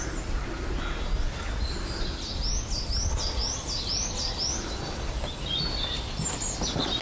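A small bird singing short phrases of quick, repeated high chirps three times, over a low, steady outdoor background noise. A couple of sharp thumps near the end.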